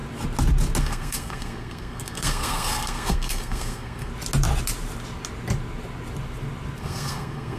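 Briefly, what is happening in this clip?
Cardboard mini-helmet box handled with gloved hands and set on a tabletop: a series of sharp knocks and taps.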